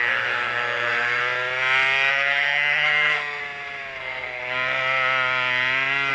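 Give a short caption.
Twin McCulloch 5.3 cubic-inch two-stroke engines, converted chainsaw motors, pushing a vintage kart at race speed. Their pitch climbs on long pulls and drops as the throttle is lifted for corners.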